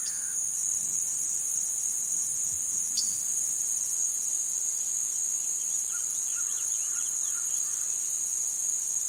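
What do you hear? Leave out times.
Steady, high-pitched chorus of insects, with a few brief chirps and ticks over it.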